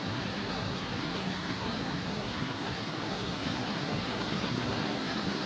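Rushing water, a steady even rush that grows slightly louder near the end.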